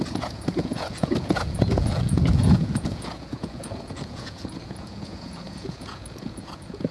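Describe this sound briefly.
Horse cantering on a sand arena.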